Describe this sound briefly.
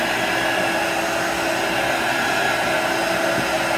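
Handheld craft heat tool running steadily, blowing hot air over wet chalk paste on a wooden sign to dry it: an even rush of air with a faint steady motor hum.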